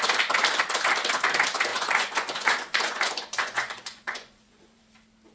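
A group of people applauding, dense hand-clapping that cuts off suddenly about four seconds in.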